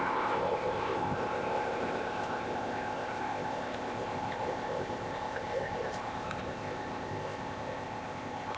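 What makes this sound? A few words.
container ship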